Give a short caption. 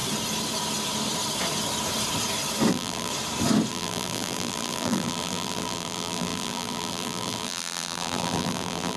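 Peckett 0-6-0 saddle tank steam locomotive running along the line: a steady hiss of steam over the running noise.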